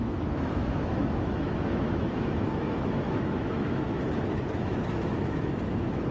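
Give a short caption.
A heritage passenger train rolling slowly past, its carriage wheels rumbling steadily over the track.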